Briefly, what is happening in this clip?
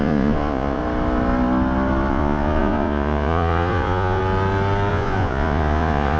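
Kawasaki Ninja 400's parallel-twin engine through a Yoshimura R11 full-system exhaust while riding. The pitch climbs under throttle and drops at each gear change.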